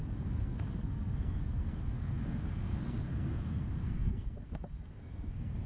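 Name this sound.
wind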